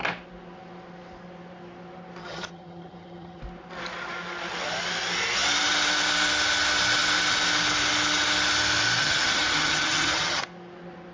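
A few light handling clicks, then a cordless Makita drill spins up about three and a half seconds in, rising in pitch. It runs steadily for about five seconds as a twist bit enlarges the screw hole in a bakelite pistol grip, then stops abruptly near the end.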